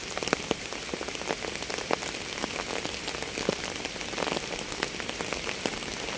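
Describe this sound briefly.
Steady rain with many close drops tapping irregularly on a surface.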